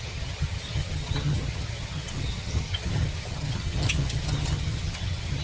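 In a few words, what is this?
wind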